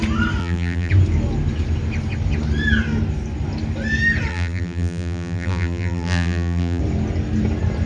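Ducklings giving a few short peeping calls, each a quick note that rises and falls, scattered over several seconds, over a steady low background hum.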